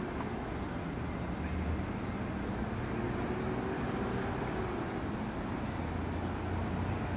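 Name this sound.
vehicle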